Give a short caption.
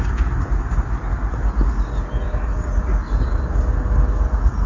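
A cob pony walking on grass, its hooves and the handler's footsteps making soft steps, over a steady low rumble.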